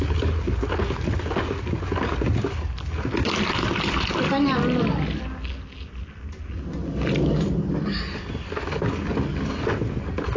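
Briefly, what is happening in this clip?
Wooden stick stirring a frothy liquid-detergent mix in a plastic basin: continuous sloshing and swishing, with many short knocks and scrapes of the stick against the basin.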